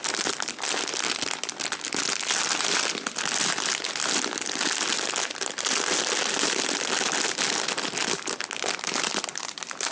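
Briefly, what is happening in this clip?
Clear plastic film bag of cheese-flavoured snack biscuits being crinkled and squeezed by hand: irregular plastic crackling with a few brief pauses.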